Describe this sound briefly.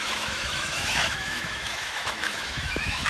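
Electric RC race trucks running on a dirt track, their motors whining high and rising and falling in pitch as they speed up and slow down, with a few short knocks.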